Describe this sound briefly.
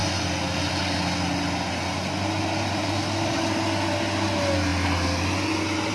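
Komatsu PC200 hydraulic excavators' six-cylinder diesel engines running steadily while digging, the engine note dipping and rising as the machine works.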